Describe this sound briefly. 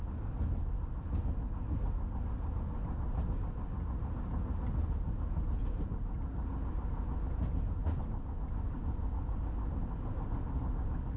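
Steady road rumble of a car driving at highway speed on concrete pavement, with faint clicks now and then.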